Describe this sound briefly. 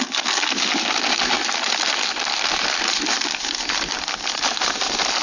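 Dry roach groundbait poured from its bag into a plastic bowl: a steady hissing rustle of fine crumbs, dotted with small crackling ticks as the grains land.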